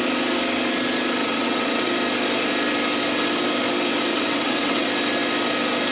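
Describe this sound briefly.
Vutek UV-curing wide-format printer running while it prints, a steady mechanical hum and whine over a constant hiss.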